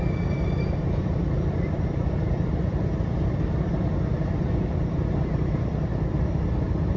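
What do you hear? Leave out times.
Steady low drone of a river passenger launch's diesel engines running at speed, over the rushing noise of its wash.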